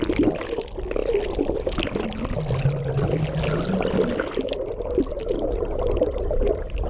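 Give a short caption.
Muffled underwater sound heard through a submerged camera.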